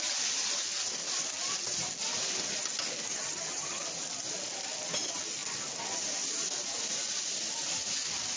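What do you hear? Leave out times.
Greens, noodles and bean sprouts sizzling steadily as they are stir-fried in a hot wok over a gas burner.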